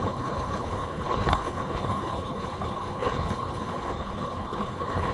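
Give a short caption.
Bajaj V15 motorcycle's single-cylinder engine running as the bike rides over a broken, potholed gravel road. There is a steady rumble, and a few sharp knocks come as the bike jolts over the bumps.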